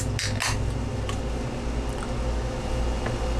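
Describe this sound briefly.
ZOA energy drink can being handled and cracked open.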